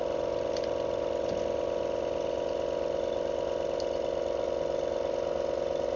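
Steady mechanical drone of a running motor, with a fine rattling pulse, plus a few faint clicks from tweezers handling a small part.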